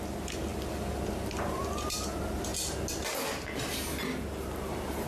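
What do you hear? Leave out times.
Metal tongs clinking and scraping against a ceramic casserole dish and plate as a braised chicken leg is lifted out and set down.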